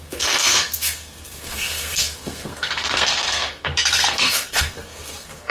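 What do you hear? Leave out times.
Metal bolts and washers clinking and sliding on a wooden tabletop as they are picked through by hand.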